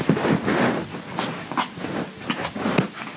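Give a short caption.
Chihuahua scrambling and rolling on a bed: irregular rustling and scratching of the duvet and pillow under its paws and body.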